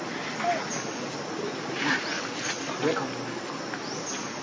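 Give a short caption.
Steady high-pitched drone of forest insects.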